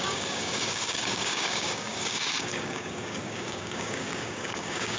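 Dry, cut wheat stalks rustling and crackling as they are gathered by hand and pressed into a sheaf for tying, with two louder swells of rustling and a few sharp snaps.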